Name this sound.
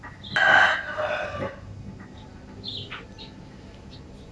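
rooster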